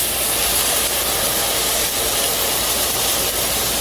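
Bacardi rum poured into a hot stainless saucepan of chilies and onions, hissing and sizzling as it hits the pan and boils off in steam. The hiss starts suddenly with the pour and stays steady. The rum does not ignite.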